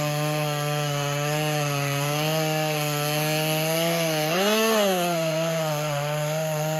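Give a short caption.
Dolmar PS-7300 two-stroke chainsaw cutting through a large log, the engine held steady under load in the cut, with its pitch rising sharply several times as the chain revs free and dropping again as it bites back into the wood.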